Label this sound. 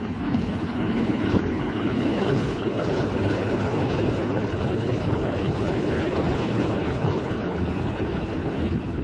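train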